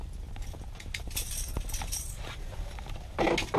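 Light clinks and rustling of a person handling gear and clothing on the ice, with two short loud thumps about three and a half seconds in.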